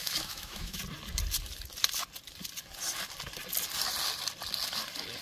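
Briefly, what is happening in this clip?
Rustling and crackling of plant stalks and dry fallen leaves as green onions are pulled up by hand from the soil.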